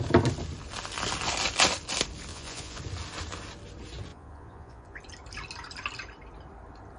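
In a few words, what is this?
cling film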